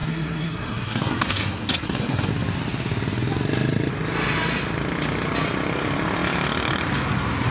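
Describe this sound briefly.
Steady engine-like rumble in the background, with scattered metallic clicks and knocks from hand tools as a hydraulic bottle jack is unscrewed and taken apart in a steel bench vise.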